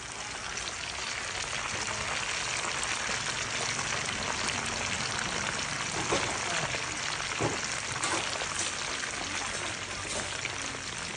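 Pork slices deep-frying in a pan of hot oil: a steady, dense sizzle. Two sharp clicks stand out about six and seven seconds in.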